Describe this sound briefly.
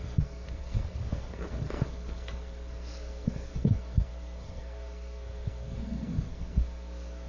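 Steady electrical hum through the PA, with scattered low thumps and rustles as a handheld microphone is handled and passed along the table.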